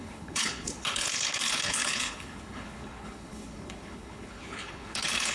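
Oware counters clicking into the hollowed pits of a wooden oware board as a player sows them. There is a quick run of clicks about half a second in, lasting about a second and a half, then another short clatter of counters near the end.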